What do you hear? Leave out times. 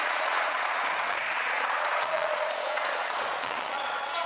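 Volleyball rally in a sports hall: players and spectators calling and shouting over crowd noise, with the ball striking hands and the floor.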